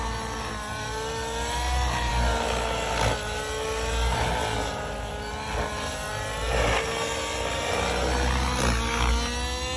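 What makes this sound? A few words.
RC helicopter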